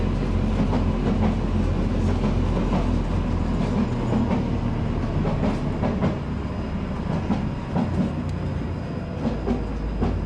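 Tram running along street track, heard from inside the car: a steady low rumble of wheels on rails with irregular clicks and knocks, easing somewhat in the second half.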